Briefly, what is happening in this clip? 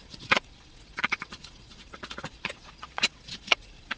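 Kitchen knife chopping plums on an end-grain wooden chopping board.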